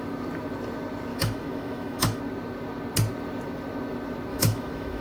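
Four sharp clicks, each about a second or so apart, from the controls of a small square-wave (PWM) generator board being pressed to step through its settings. Each click changes the output, here from an even square wave to narrow pulses.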